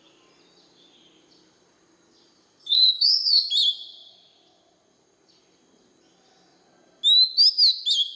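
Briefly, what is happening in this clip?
Oriental magpie-robin singing.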